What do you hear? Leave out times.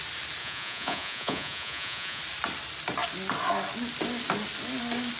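Sliced onions and bell peppers sizzling steadily in hot vegetable oil in a skillet, with the irregular clicks of a metal slotted spoon against the pan as they are stirred.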